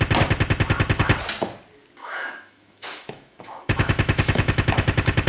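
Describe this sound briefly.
Imitation machine-gun fire.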